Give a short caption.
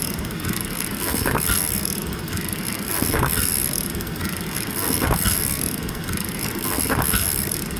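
Fishing reel being cranked to bring in a hooked trout.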